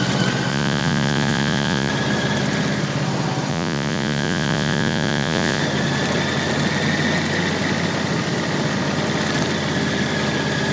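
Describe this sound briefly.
Yamaha VMAX1200's V4 engine running steadily as the motorcycle is ridden, heard from a camera mounted on the bike, under a constant rush of wind and road noise. A thin high whine rides on top and shifts in pitch a few times.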